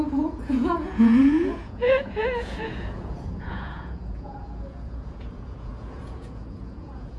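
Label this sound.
voice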